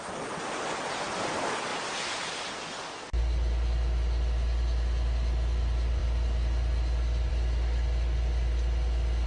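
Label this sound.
hammer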